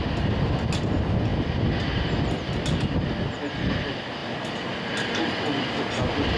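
Wind buffeting the microphone, a low rumble that rises and falls in gusts, with a few faint sharp ticks.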